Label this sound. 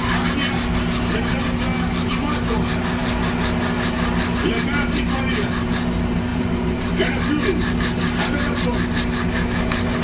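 scrubbing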